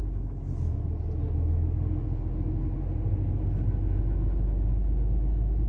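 City bus engine and running gear heard from inside the passenger cabin: a steady low rumble and drone.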